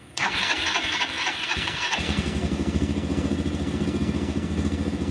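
Electric starter cranking a fuel-injected small engine with MTD Delphi engine control for about two seconds, then the engine catches and settles into a steady idle.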